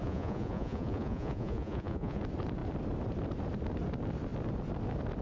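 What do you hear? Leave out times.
Steady wind noise on the microphone of a scooter moving at road speed, loud and heaviest at the low end, with no clear engine note standing out.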